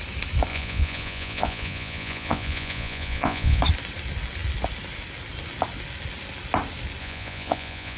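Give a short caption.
A knife slicing seared Denver steak thin on a wooden cutting board.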